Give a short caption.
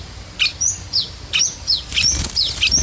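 Stripe-throated bulbul chick begging.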